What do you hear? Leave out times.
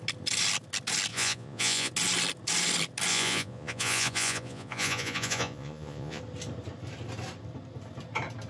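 Wood lathe motor starting up and running steadily at around 600 rpm with a knobbly monkey puzzle log spinning between centres.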